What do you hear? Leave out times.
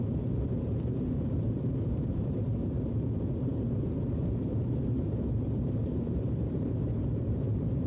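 Steady low rumble of an airliner's jet engines at low power, heard from inside the passenger cabin as the plane taxis.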